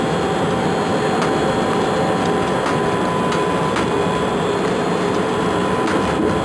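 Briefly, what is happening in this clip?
Snack-cutting machine for triangular chips running steadily, with irregular sharp clicks and knocks from its cutting mechanism. The knocks come thicker.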